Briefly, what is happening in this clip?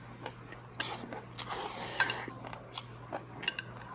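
Eating from a bowl.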